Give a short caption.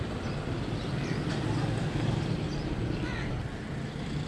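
Outdoor background noise.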